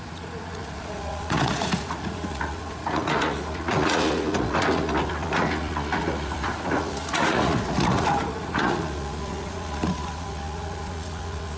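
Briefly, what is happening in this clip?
Kobelco SK200 excavator's diesel engine running steadily, its hydraulics whining and shifting in pitch as the boom and bucket work.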